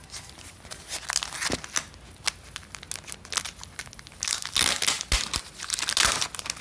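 Clear plastic wrapping on a postcard set being torn open and crinkled by hand, in sharp crackling rustles that grow denser and loudest about four and a half seconds in.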